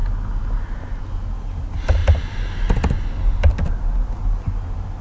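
Typing on a computer keyboard: a few quick keystrokes in two or three clusters between about two and four seconds in, over a steady low hum.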